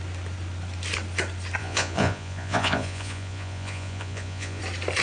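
Light handling sounds of small toy packaging and a paper card: a few scattered soft clicks and rustles, the sharpest about two seconds in and a short cluster near the end, over a faint steady low hum.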